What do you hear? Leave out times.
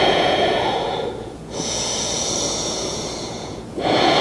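A person breathing slowly and faintly through the nose, as in yoga breathing.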